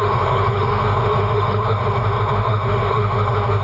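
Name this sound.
motorcycle engine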